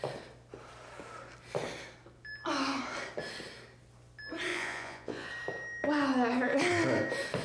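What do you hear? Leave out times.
Soft thuds of feet landing on the floor during jump squats.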